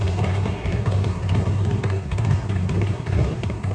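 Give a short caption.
Nissan SR20DE inline-four in an S14, freshly swapped in and just started, running through short blast pipes.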